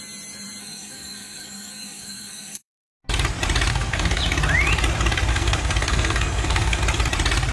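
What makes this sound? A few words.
engine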